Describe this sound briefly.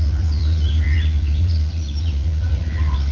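Birds chirping and calling in short, scattered notes, some falling quickly in pitch, over a steady low rumble.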